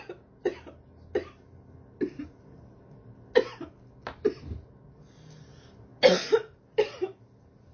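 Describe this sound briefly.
A woman coughing in repeated short, sharp fits after inhaling a dab of cannabis concentrate from a glass dab rig.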